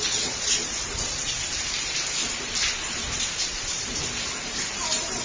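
Heavy rain falling on roofs and a wet paved courtyard: a steady, dense hiss with scattered close spatters of drops.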